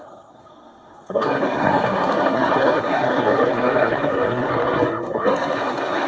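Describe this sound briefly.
Stepper motors of a homemade CNC machine driving its axes.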